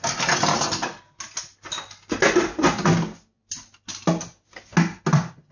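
Irregular clattering and scraping of a Krups Prep&Cook kitchen machine's steel mixing bowl and plastic lid being handled, as the lid is fitted and pressed into place on the bowl of dough ingredients.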